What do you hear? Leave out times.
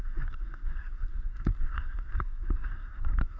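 Rapid, irregular thumps and knocks from a hand-held action camera carried at a run across grass, over a constant deep rumble of wind on the microphone.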